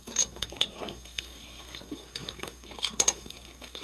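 Chewing a bite of a breakfast sandwich on a lightly toasted everything bagel, with a scatter of small mouth clicks and crackles.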